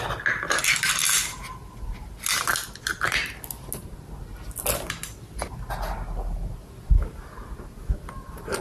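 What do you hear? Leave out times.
Small plastic containers of beads and glitter being handled and shaken out over slime: irregular bursts of rattling and crackling, with sharp clicks and knocks as the containers are tapped and set down.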